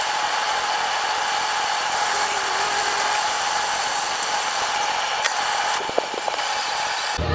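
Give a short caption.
Chicken karaage shallow-frying in oil in a frying pan: a dense, steady sizzle with a faint steady whine under it and a few light clicks of chopsticks turning the pieces.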